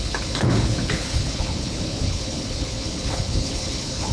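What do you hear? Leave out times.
CNC silicon steel shearing machine cutting transformer core lamination strip.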